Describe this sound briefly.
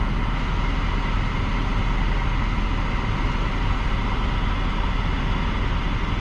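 Helicopter in cruise flight heard from inside the cabin: a steady, unbroken drone of engine and rotor with a constant high whine over it.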